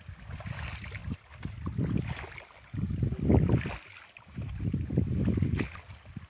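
Wind buffeting the microphone in uneven gusts, each about a second long, as a low rumbling.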